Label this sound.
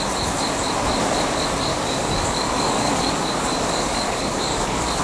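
insect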